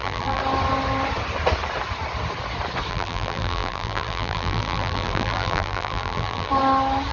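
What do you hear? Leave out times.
Steady rumble and clatter of a moving train heard from a coach window.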